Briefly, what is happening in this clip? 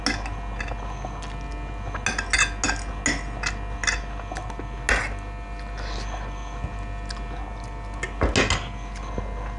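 Metal fork and spoon clinking and scraping against plates.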